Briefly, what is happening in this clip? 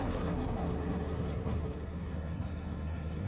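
Rocket launch from a multiple rocket launcher.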